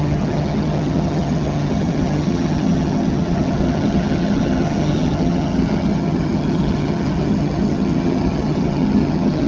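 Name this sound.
backhoe loader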